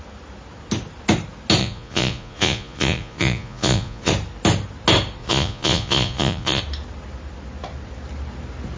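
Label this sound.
hammer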